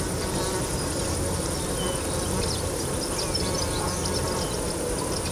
Soundscapes > Nature
la vilaine summer meadow pm3
Large Meadow in a sunny summer afternoon in a swarmy field, near the river "La vilaine". Insects as flies and orthoptera, birds are (according to Merlin): wood pigeon, turkish turtle, goldfinch, zitting cisticola, ...), a small shepp's bell and other discreet presence. Rich and lively ambiance.
afternoon, ambiance, ambience, biophonic, birds, britany, countryside, europe, field, field-recording, france, insects, meadow, nature, orthoptera, summer